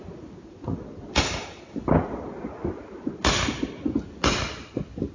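Aerial fireworks bursting overhead: three loud bangs, about one and a half seconds in, at three and a half seconds and a second after that, each trailing off in an echo, with fainter pops between.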